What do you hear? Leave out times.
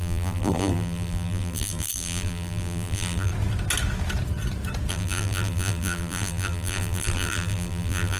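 Small metallic clinks, clicks and scrapes as a fork tool and sheet-metal coupling guard are fitted and screwed onto a pump's motor stool with a screwdriver, over a low steady hum.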